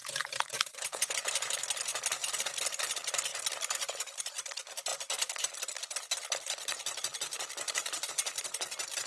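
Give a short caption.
Wire whisk beating an egg mixture in a glass bowl.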